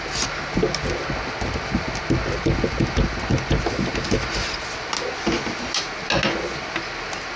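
Fingers pressing and patting cardstock pieces down onto a wooden tabletop: a run of soft taps, then two sharper clicks about six seconds in, the loudest of the lot.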